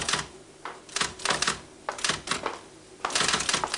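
Typewriter being typed on: runs of sharp key strikes in quick succession, broken by short pauses about once a second.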